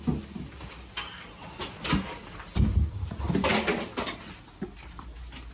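Scattered knocks and clatters of flat furniture panels being picked up and handled, with a few louder bumps about two and a half and three and a half seconds in, over a low steady hum.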